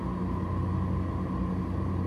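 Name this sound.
machine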